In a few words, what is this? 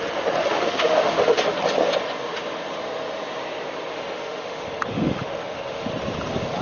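jeep engine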